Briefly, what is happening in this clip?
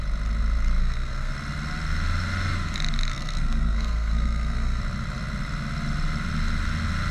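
Mercedes-Benz W124 200D driving, heard from under the car: the OM601 four-cylinder naturally aspirated diesel running, with road and tyre noise.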